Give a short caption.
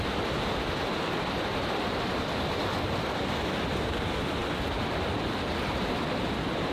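Rough Atlantic Ocean waves breaking and washing among shoreline rocks: a continuous surf that swells a little louder now and then.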